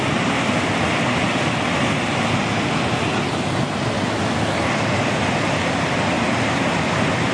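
Small waterfall cascading over sandstone ledges: a steady rush of falling water that cuts off abruptly near the end.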